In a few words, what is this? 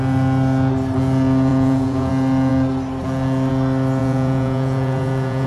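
horn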